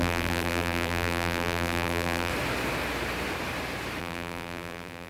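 Jeep Wrangler JK's 3.8-litre V6 running, heard at the tailpipe as a steady rushing exhaust hiss over a low rumble, while it clears the DCS cleaning fluid out through the exhaust after a tune-up. The sound fades out near the end.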